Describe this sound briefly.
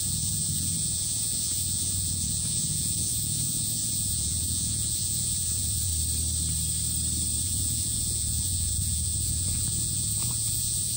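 Steady, high-pitched chorus of insects, with a low hum underneath that comes and goes.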